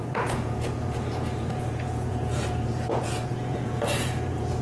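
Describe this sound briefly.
Chef's knife mincing garlic on a cutting board: quick light taps of the blade against the board.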